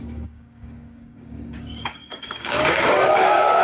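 The band's last low note stops about half a second in, followed by a brief hush with a few small clicks. Then, under three seconds in, the audience breaks into loud applause mixed with shouting voices.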